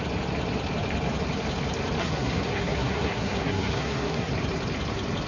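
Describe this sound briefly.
Renault Clio hatchback's engine idling steadily, heard from outside the car.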